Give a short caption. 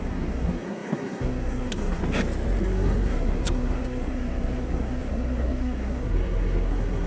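Steady rushing water of a stream, with a heavy low rumble that comes and goes and a few sharp clicks.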